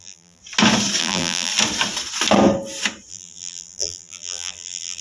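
Metal baking tray sliding onto a countertop oven's wire rack, scraping and clattering with brief metallic ringing, then a single sharp knock about four seconds in.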